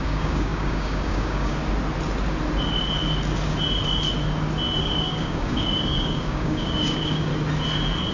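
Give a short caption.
Buenos Aires Subte train coming to a stop in a station: low rumble and a fading electric whine.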